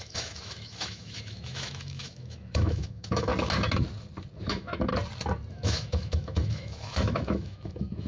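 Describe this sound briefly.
Kitchen handling noise: an uneven run of knocks and clatters of utensils and cookware.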